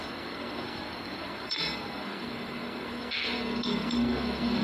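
Metal spoon clinking against a ceramic soup bowl while eating: one sharp clink a little under two seconds in, another about a second and a half later, then a few light taps. A low hum comes up in the second half.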